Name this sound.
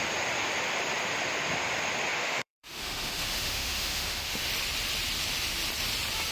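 rain and traffic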